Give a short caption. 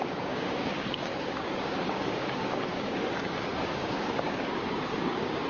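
Whole frogs deep-frying in a wok of hot oil: a steady sizzle with a few faint pops.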